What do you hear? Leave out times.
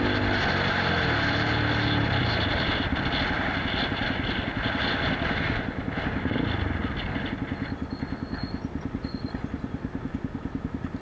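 Motorcycle engine heard from on the bike.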